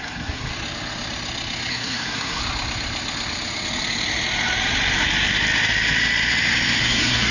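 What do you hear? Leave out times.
A machine engine running steadily.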